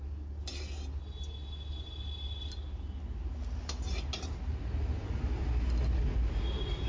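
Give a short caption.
Steel spoon and ladle clinking against a pan and plate as the tadka tempering is spooned over the dhokla, a handful of separate sharp clinks over a steady low hum.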